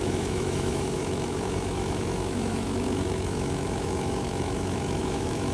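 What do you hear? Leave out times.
Coleman CT200U mini bike's single-cylinder engine, fitted with a 30 mm PWK carburetor, running under way.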